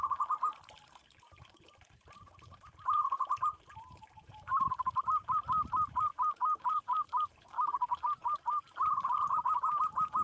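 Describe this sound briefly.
Zebra doves (perkutut) cooing.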